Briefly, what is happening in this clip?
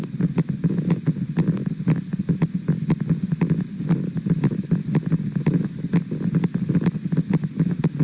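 Needle EMG loudspeaker audio from the abductor digiti minimi muscle: a steady low hum with a rapid, steady train of sharp pops from motor units firing repeatedly as doublets, triplets and singlets, with subtle myokymic discharges in the background.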